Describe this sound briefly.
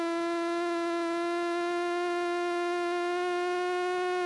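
A steady buzzing drone rich in overtones, its pitch creeping slowly upward with no breaks; no voices are heard.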